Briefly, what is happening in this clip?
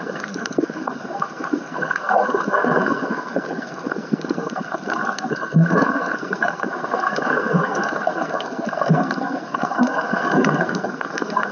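Underwater ambience on a rocky sea floor: a continuous crackle of small clicks from small rocks rolling along the bottom in the current and tide.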